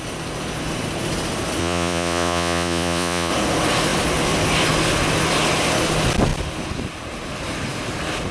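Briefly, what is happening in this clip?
Airbus A320-200 twin jet engines running at taxi power as the airliner taxis in.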